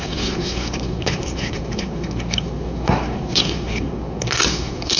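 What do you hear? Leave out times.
A trading card pack's foil wrapper being torn open and crinkled.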